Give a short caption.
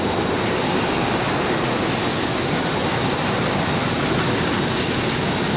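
SIG Blomax 16 PET stretch blow moulding machine running: a loud, steady wash of machine noise with a high hiss, without a clear beat.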